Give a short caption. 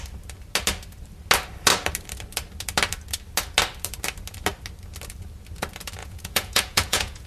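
Wood fire in a fireplace crackling: irregular sharp pops and snaps, several close together at times, over a low steady rumble.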